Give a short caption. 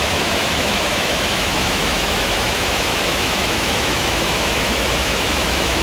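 Steady rushing of water: a shallow stream running across a floor and pouring over a small cascade.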